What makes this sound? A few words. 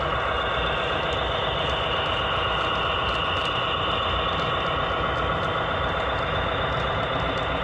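model train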